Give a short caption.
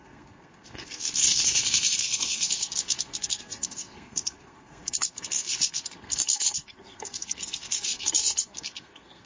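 European goldfinches at a tube seed feeder.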